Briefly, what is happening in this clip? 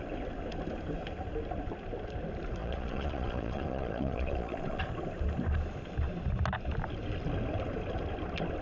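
Muffled, steady underwater rushing and gurgling heard through a camera's waterproof housing.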